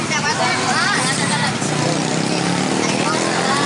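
Children and adults talking and calling out at once, over a steady low hum.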